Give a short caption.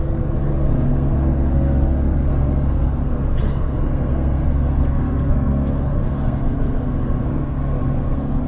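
Steady rumble of a Scania double-decker coach under way, heard from inside the passenger cabin: engine drone and road noise.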